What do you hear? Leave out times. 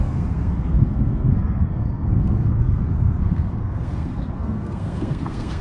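A low, steady rumble throughout.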